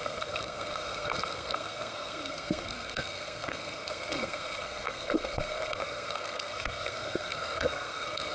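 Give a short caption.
Underwater sound during a breath-hold dive.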